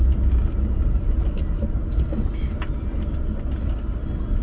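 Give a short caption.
Pickup truck driving slowly on a dirt road, heard from inside the cab: a steady low rumble of engine and tyres, with a few light knocks and rattles from bumps.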